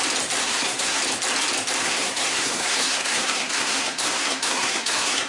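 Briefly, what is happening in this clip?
Type-casting machine running.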